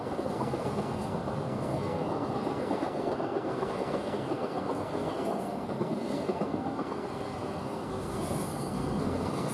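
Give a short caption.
Double-stack container well cars of a freight train rolling past: a steady loud rumble and clatter of steel wheels on the rail, with brief high squeals now and then.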